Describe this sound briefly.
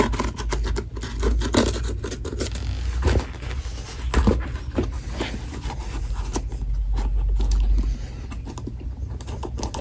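Close hand-work sounds on a shoe: irregular small scrapes, scratches and clicks, with tearing as the blue fabric layer is peeled from the sole edge, over a faint low hum.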